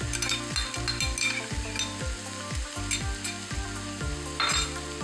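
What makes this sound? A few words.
frying food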